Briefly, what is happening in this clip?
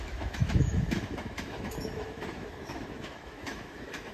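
Southeastern electric passenger train moving through the station, with heavy low rumbles and a run of sharp wheel clicks over the rail joints.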